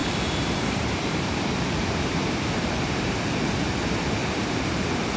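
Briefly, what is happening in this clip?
Swollen, silt-laden mountain river rushing through whitewater rapids around boulders: a steady, very loud rush of water.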